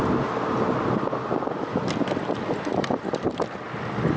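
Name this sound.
ship engine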